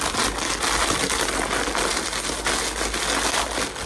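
Packaging crinkling and rustling in irregular crackles as a small parcel is unwrapped by hand.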